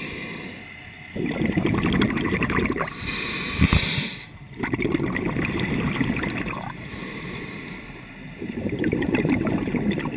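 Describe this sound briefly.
Scuba diver breathing through a regulator, heard underwater: a hiss on each inhale.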